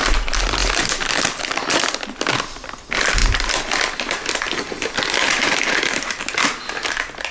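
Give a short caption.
Plastic snack bag of Taro Net seaweed snacks crinkling loudly as it is handled and opened and a hand rummages inside for a piece. The crinkling comes in bursts with brief lulls.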